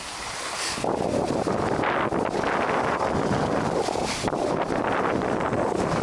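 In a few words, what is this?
skiing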